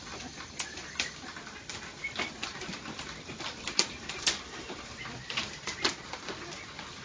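White domestic goose making faint, irregular short clicking sounds, about a dozen sharp ticks spread over several seconds.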